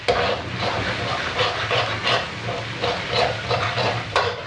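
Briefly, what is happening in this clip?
A metal spatula scraping and tossing cabbage and egg in a steel wok as they stir-fry and sizzle.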